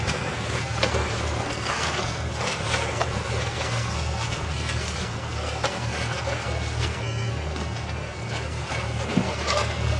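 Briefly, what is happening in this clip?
Towboat's engines running steadily under load while towing a boat lashed alongside, with water splashing and sloshing along the hulls and a few small clicks.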